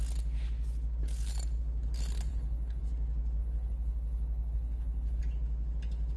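Socket ratchet clicking in three short runs about a second apart, then more faintly near the end, as the brake disc securing bolt is undone. A steady low hum runs underneath.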